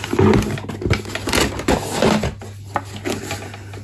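Football boot and cardboard shoebox handled: a quick run of knocks, taps and rustles as the boot is lifted out past the card insert, settling into quiet handling after about two and a half seconds.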